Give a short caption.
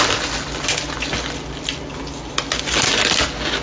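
Close-up eating sounds.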